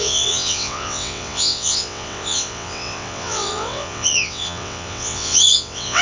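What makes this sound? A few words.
lorikeet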